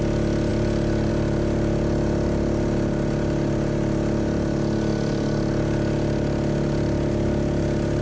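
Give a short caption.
Mokai jet-propelled kayak's small gasoline engine running steadily at speed, with the rush of water and spray along the hull.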